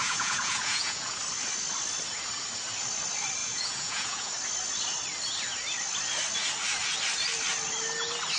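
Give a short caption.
Outdoor ambience: an insect chirping in a steady pulsing rhythm, with birds calling and trilling now and then.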